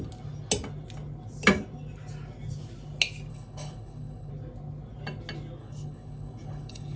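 Metal fork clinking against a glass baking dish and a porcelain plate while serving pieces of baked candied pumpkin: three sharp clinks in the first three and a half seconds, then a few fainter taps. A low steady hum runs underneath.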